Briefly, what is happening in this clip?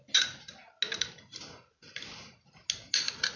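Scattered light metallic clicks and taps, about ten at uneven intervals, as a screwdriver works against a small bolt in the riveted metal bracket of a repaired gas-stove burner tube.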